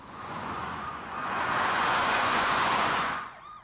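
A rush of noise that swells over about three seconds and fades out near the end.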